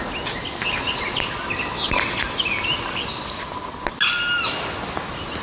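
Wild forest birds chirping and calling, with a harsher cry about four seconds in. A few sharp snaps, the loudest sounds, break in about a second and a half, two, and three and a half seconds in.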